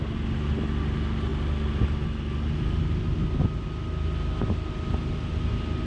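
Small outboard motor running steadily at low throttle, pushing a small boat along, with wind on the microphone. A few short knocks break through it, and the motor note dips briefly near the end.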